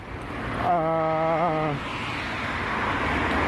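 Road traffic: a car passing close by, its tyre and engine noise swelling through the second half. About a second in, a man's voice holds one steady vowel for about a second.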